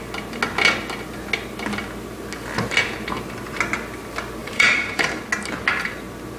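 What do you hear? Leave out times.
Small plastic toy figurines set down one after another on a glass tabletop.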